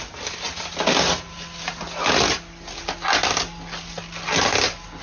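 Black plastic stretch wrap being pulled and torn off a wooden slab, crinkling and ripping in bursts about once a second.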